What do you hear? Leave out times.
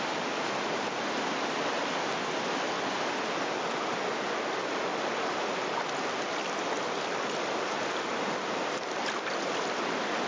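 Fast, shallow mountain river rushing over rocks and rapids: a loud, steady roar of running water.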